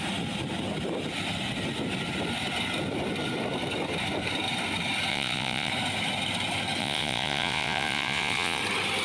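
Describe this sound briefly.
Combine harvester's engine running steadily under load, a loud continuous drone.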